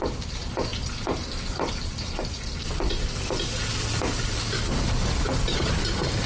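Sliced red onion sizzling in hot oil in a metal wok while a metal ladle stirs and scrapes the pan, with sharp clicks about twice a second. The sizzle grows louder over the last few seconds.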